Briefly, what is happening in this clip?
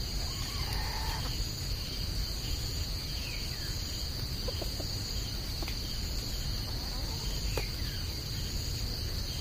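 Steady high-pitched drone of forest insects with scattered short falling bird chirps.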